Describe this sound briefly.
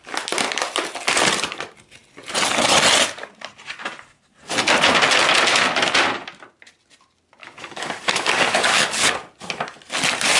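Paper shopping bags and tissue paper crinkling, rustling and tearing in quick bursts as a beagle noses into them and rips them with its mouth and paws.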